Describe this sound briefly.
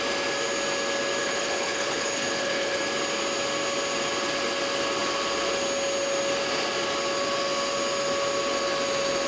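A few faint clicks.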